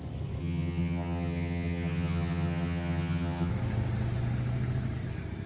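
A touring motorcycle passes close by on the road with a deep engine drone. The sound builds to a peak about halfway through and then eases off.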